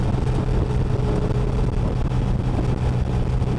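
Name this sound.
motorcycle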